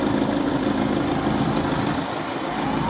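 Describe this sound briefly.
A siren wailing.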